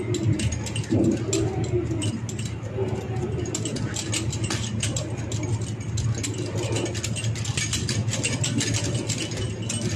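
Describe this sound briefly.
Hands pinching and pressing a potato-stuffed wheat dough ball closed to seal an aloo paratha, heard as many faint, small clicks and taps.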